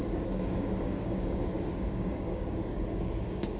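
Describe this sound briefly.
Steady low background rumble.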